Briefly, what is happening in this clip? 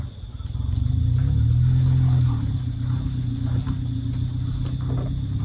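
Subaru Sambar kei truck's small 660 cc engine running as the truck creeps along a forest track toward the listener, its note swelling and easing with the throttle.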